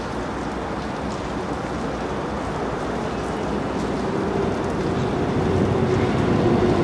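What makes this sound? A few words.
electric train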